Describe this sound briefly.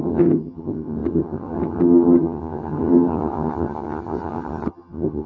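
Muffled underwater gurgling and rushing of flowing river water picked up by a submerged camera, with a scatter of sharp clicks and knocks.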